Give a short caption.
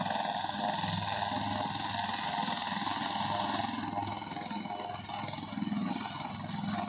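HAL Dhruv twin-engine helicopter running on the ground with its main rotor turning: a steady turbine whine over the low pulsing of the rotor.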